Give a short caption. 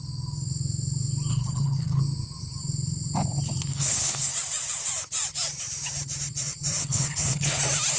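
Short bird calls recur over a steady low hum and a high insect drone.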